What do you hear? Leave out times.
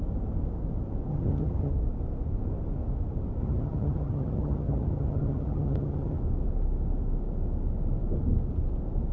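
Steady low drone inside the cab of a Mercedes-Benz Actros 1848 truck cruising on the motorway: diesel engine and tyre and road noise, with an occasional light knock from bumps.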